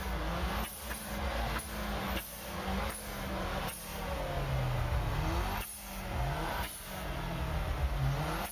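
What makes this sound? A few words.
car engine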